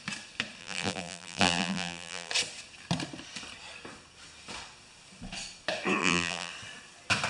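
Plastic tub being handled: the lid pulled off and the tub set down on a workbench, with irregular crackles and knocks.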